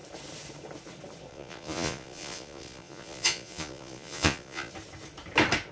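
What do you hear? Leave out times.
A plastic trash bag being handled and shaken open, rustling and crinkling.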